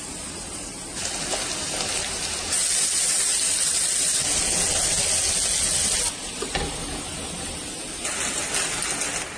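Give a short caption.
Sliced onions and chopped aromatics sizzling in hot oil in a pan.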